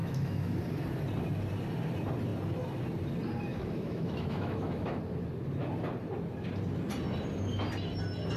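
Mine-train ride cars rolling along their track: a steady low rumble, with a run of clacks from the wheels over the rails about halfway through.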